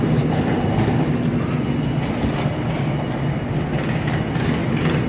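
Passenger train standing at a station platform, its equipment running with a steady low hum.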